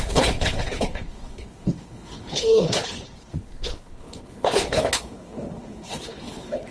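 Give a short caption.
A string of sudden thuds and crashes, like things being struck and broken.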